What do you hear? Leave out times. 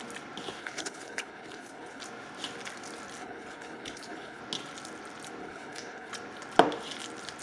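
Hands kneading raw ground chicken mixed with egg and seasonings in a mixing bowl.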